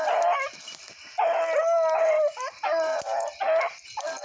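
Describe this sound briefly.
Rabbit hounds baying on a running rabbit.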